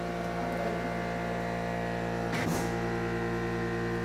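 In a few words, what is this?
ceramic tile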